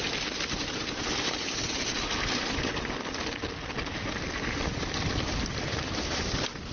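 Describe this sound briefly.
Wind buffeting an action camera's microphone as a mountain bike descends fast, with its tyres running over loose gravel and a constant rattle from the rough trail.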